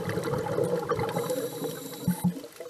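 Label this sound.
scuba regulator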